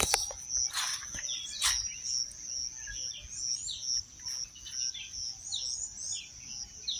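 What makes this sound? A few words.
birds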